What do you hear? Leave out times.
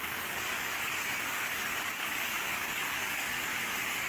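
Muddy floodwater rushing steadily across a road, overflowing from a culvert that can no longer hold the water.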